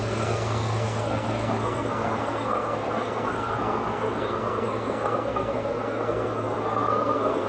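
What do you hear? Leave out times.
Techni Intec 612 abrasive waterjet cutting: the 66,000 psi stream gives a loud, steady hissing rush as it strikes the work and the water-filled table.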